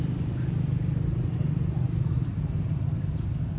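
Several short, high-pitched falling chirps from an animal, spaced a second or so apart, over a steady low rumble.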